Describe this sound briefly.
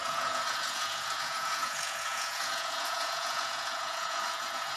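Electric-motor-driven bamboo strip-slicing machine running steadily: a constant whine over a noisy mechanical rattle. The noise comes from the old motor's pulley, which has worn loose.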